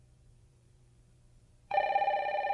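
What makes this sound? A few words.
telephone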